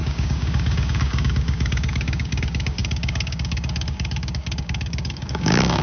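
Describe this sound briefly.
2006 Harley-Davidson Electra Glide's V-twin running through Shark Road 4-inch slip-on mufflers.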